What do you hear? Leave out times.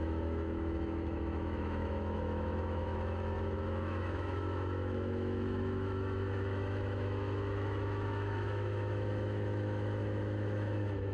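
Race car engine running hard and continuously.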